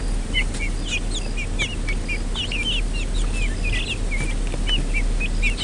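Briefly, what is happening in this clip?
Young chickens peeping without pause, many short falling cheeps overlapping in a dense chatter.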